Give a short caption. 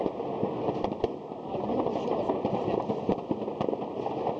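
Many fireworks and firecrackers going off at once across a city: a continuous wash of pops, crackles and bangs, with no pause between them.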